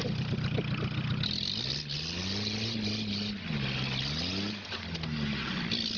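Car engine revving up and down over and over, its pitch rising and falling, as the front half of a cut-down car spins on dirt. A hiss comes and goes over it.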